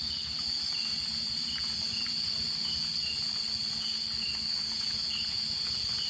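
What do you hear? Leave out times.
Night insects chorusing: a steady high-pitched drone with a pulsing chirp repeating under it, the chorus shifting a few times.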